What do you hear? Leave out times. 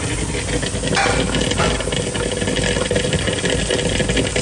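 Food sizzling and crackling as it fries in a pan.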